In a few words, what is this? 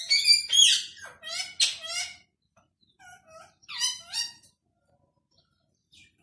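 cockatiel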